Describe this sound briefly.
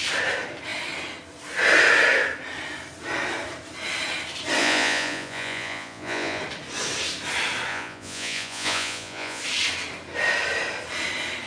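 A woman breathing hard from exertion during a bodyweight workout.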